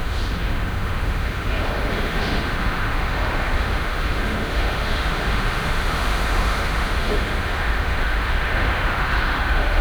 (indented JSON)
{
  "title": "Tongxiao Station, 苗栗縣通霄鎮 - At the station platform",
  "date": "2017-03-24 12:05:00",
  "description": "At the station platform, Train arrived",
  "latitude": "24.49",
  "longitude": "120.68",
  "altitude": "12",
  "timezone": "Asia/Taipei"
}